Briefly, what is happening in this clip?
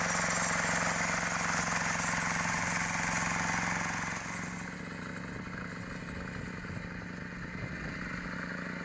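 Yanmar two-wheel hand tractor's single-cylinder diesel engine running steadily under load while it drives a rotary tiller through a wet paddy.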